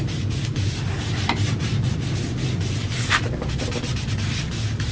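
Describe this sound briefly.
Hands rubbing and smoothing paper, pressing a freshly glued file-folder flap flat, with irregular short scuffs and a couple of longer rubbing strokes, over a low steady hum.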